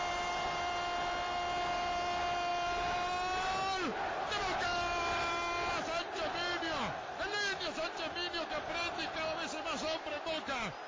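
A football TV commentator's long sustained goal cry, one held note lasting about four and a half seconds, then a rapid string of short shouted syllables, about four a second, over a stadium crowd.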